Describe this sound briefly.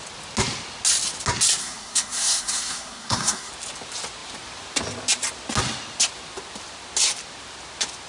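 A basketball thudding as it bounces on the ground and hits the backboard: about half a dozen sharp, irregularly spaced impacts.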